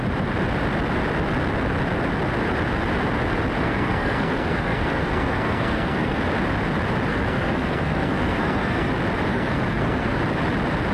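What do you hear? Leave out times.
MD600N helicopter in cruise flight: loud, steady engine and rotor noise with no change in pitch or level.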